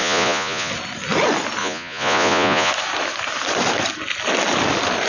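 Nylon rainfly of a dome tent rustling in a series of irregular swishes as it is pulled off and folded over the inner tent.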